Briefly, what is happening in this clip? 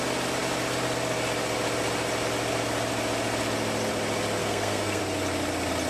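1968 Ford F-250's engine running rough after a fresh start, its speed rising and falling a few times as it is held on the throttle.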